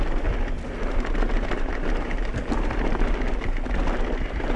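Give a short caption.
Electric mountain bike riding down a rocky dirt trail: continuous tyre roll and crunch over dirt and stones, with many small rattles and knocks from the bike, under a steady low wind rumble on the microphone.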